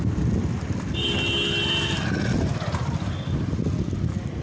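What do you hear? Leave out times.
Wind buffeting the microphone and low rumble from riding a bicycle along a road.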